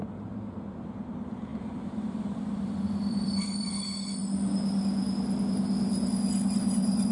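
ED4M electric multiple unit pulling into the platform and slowing, with a steady low hum that grows louder as it approaches. From about halfway, a high squeal of wheels and brakes sets in.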